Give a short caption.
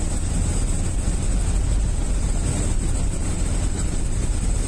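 Truck engine and road noise heard inside the cab while cruising at speed: a loud, steady low drone, with a steady high-pitched tone over it.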